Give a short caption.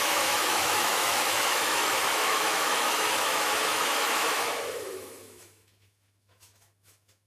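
Handheld hair dryer blowing steadily on a freshly spray-chromed piece to dry the coating.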